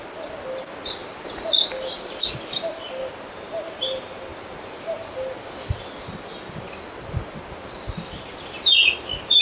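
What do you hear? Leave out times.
Forest ambience: several songbirds chirping and singing in short, scattered phrases, with a fainter lower call repeating in the background and occasional low thuds.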